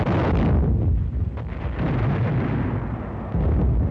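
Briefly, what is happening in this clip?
Battle sound of artillery and tank gunfire with explosions, shot after shot in quick succession. There is a somewhat quieter stretch in the first part.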